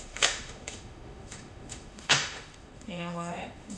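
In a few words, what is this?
playing cards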